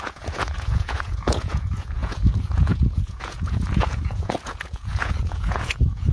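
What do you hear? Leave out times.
Footsteps crunching over loose gravel and rocky desert dirt at a walking pace.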